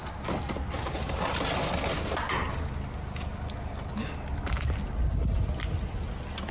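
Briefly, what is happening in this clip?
Rummaging through trash in a dumpster with a reach grabber.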